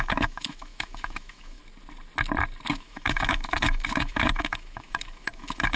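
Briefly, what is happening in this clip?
Mountain bike riding a rough dirt singletrack: a dense, continuous clatter of rattles and knocks as the bike runs over bumps and stones, easing off briefly a few times.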